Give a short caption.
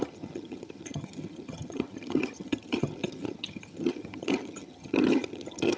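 Close-miked chewing of a mouthful of clay: a steady run of irregular crunches and clicks, some louder crunches standing out.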